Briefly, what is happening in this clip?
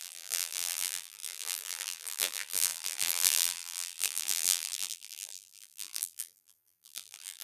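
Small plastic bags of diamond-painting drills crinkling and rustling as they are handled and pulled from their bundle.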